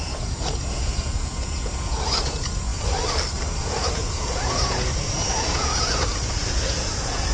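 Electric motors and geartrains of several RC scale crawlers whining, rising and falling in pitch with throttle as they climb a muddy trail. Under them runs a steady high insect buzz from the surrounding forest.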